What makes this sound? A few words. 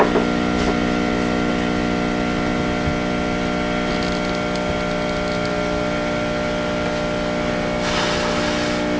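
mains hum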